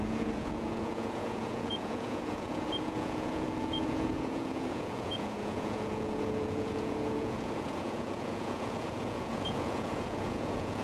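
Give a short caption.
Honda S2000's inline-four engine heard from inside the cabin while lapping a race track, its pitch climbing under acceleration and dropping suddenly at each gear change, with road and wind noise underneath. Short high-pitched beeps come and go in clusters.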